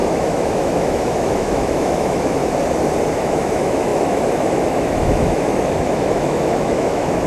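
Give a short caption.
Steady, low-pitched rushing of river water pouring over a low-head dam's spillway.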